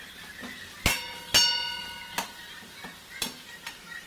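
A metal spatula knocking and scraping against a stainless-steel kadhai (wok) while stir-frying vegetables. Two loud clangs come about a second in, the second ringing on for most of a second, followed by a few lighter taps.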